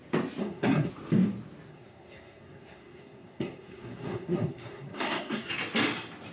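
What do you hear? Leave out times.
Scattered knocks, clatters and rustles of objects being handled, with no steady machine noise.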